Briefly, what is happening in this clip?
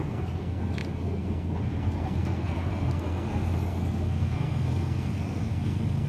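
Steady low engine rumble from vehicles and road-construction machinery running close by: a pickup truck, an excavator and a wheel loader.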